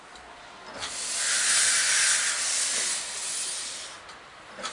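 Narrow-gauge steam locomotive 898.01 starting off: a long hiss of exhausting steam begins about half a second in and lasts about three seconds, and a second blast comes near the end, with steam spraying from around the cylinders.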